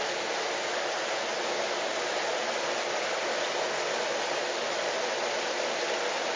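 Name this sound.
running water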